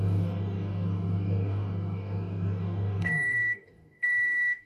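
Microwave oven running with a steady low hum, which stops about three seconds in; the oven then beeps twice, high and even, its end-of-cycle signal that heating is done.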